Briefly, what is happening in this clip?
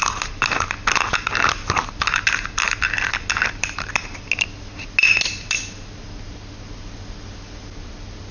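A bottle being handled.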